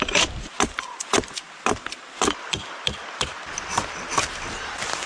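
Hatchet chopping a dead spruce log, knocking off branch stubs. About ten sharp strikes in quick, irregular succession, stopping a little before the end.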